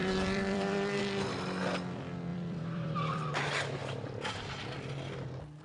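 Sport motorcycle engine whose note sinks as the bike slows, with wind and tyre hiss, then settles to a lower, quieter running note broken by a few sharp clatters.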